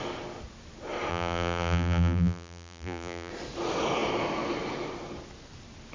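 A woman breathing audibly through a squat-to-stand yoga flow: two long, soft breaths, the first ending in a louder puff about two seconds in.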